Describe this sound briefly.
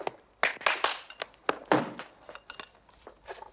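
Paper exam tickets shuffled and sorted by hand on a desk.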